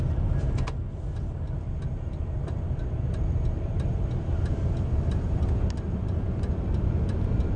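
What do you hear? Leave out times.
Steady low road and engine rumble inside a moving car's cabin, with a few sudden drops in level.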